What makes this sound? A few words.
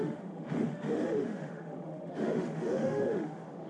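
RC car motor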